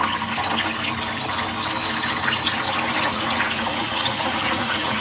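Kitchen tap running steadily into a clear plastic orchid pot filled with bark, the water soaking through and splashing out of the pot's bottom into a stainless steel sink.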